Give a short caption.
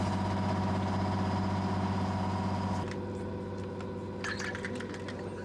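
Small motorboat's engine running steadily with an even hum.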